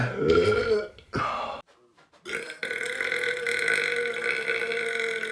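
A man belching loudly. A long burp falls in pitch and ends about half a second in, with a short one just after. After a brief break comes another long, drawn-out burp held at a steady pitch.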